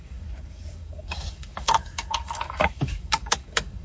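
A thin plastic water bottle crackling and clicking as it is handled and drunk from: an irregular run of short, sharp cracks starting about a second in, over a low steady rumble in the car cabin.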